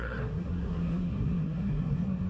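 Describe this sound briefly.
Yamaha MT-03's 321 cc parallel-twin engine, fitted with an aftermarket exhaust, pulling hard under acceleration.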